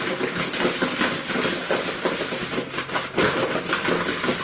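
Sauced chicken wings being tossed in a mixing bowl: a busy run of irregular wet knocks and clatters.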